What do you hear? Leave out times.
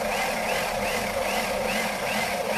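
Total 850 W corded drill in plain drill mode boring a 32 mm hole into a wooden block with a large wood bit. The motor runs steadily under load, its pitch wavering as the bit cuts.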